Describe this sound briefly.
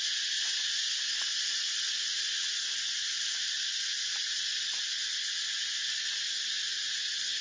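Cicadas singing in chorus.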